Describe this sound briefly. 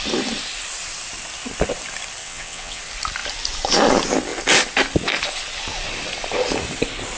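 Wet mouth sounds on a block of frozen cola: sucking and slurping at the melting ice, with scattered sharp clicks.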